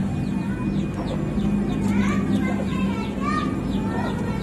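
Birds chirping: many short, quick falling calls, repeated throughout, over a steady low hum.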